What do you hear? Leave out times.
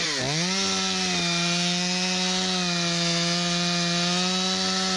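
Stihl MS 250 two-stroke chainsaw at high revs cutting through a coconut palm trunk near its base, the engine pitch dipping and recovering as the chain bites.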